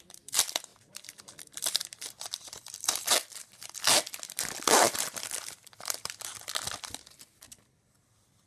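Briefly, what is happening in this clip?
A foil trading-card pack being torn open by hand.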